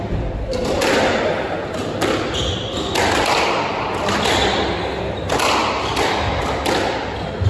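Squash rally: a run of sharp hits as the ball is struck by the rackets and rebounds off the court walls, a hit every half second to a second, each echoing briefly in the court.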